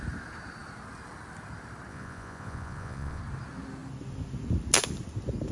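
A single sharp air rifle shot about four and a half seconds in.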